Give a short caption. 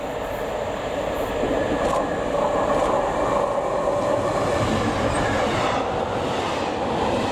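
Intermodal container freight train passing at speed.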